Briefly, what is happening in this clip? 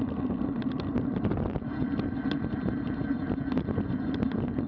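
Steady wind rush and road noise picked up by a camera mounted on a road bicycle riding in a group at about 35–45 km/h, with frequent small clicks and rattles from the road surface and the bike.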